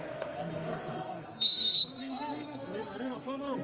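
A referee's whistle blown once, short and high, about one and a half seconds in. Before and after it, players shout to each other across a nearly silent, crowdless stadium.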